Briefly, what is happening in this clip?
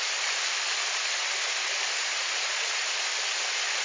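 Shallow stream rushing over rocks: a steady, even wash of water.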